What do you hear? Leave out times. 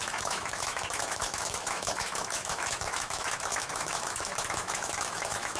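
Audience applauding, many people clapping at once.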